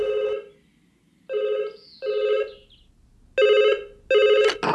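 Telephone ringing in a double-ring pattern, a pair of short rings about every two seconds, the last pair louder. It rings out unanswered.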